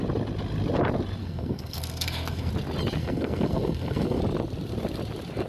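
Turbocharged 1993 Jeep Cherokee's engine running steadily at low revs while crawling off-road, with a sharp knock about half a second in and rough rumbling and crackling noise over it.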